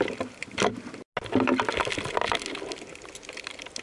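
Underwater sound picked up by the camera: irregular clicks and crackles over water noise. The sound cuts out for a moment just over a second in, then comes back as a louder, busier stretch of clicking and water noise.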